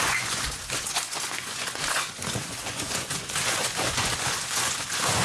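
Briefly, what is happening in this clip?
Packaging crinkling and rustling as it is handled and unwrapped by hand.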